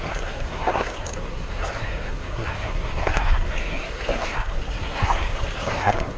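Spinning reel being cranked as a hooked crappie is reeled in, giving short soft ticks about two a second. The fish splashes at the surface near the end.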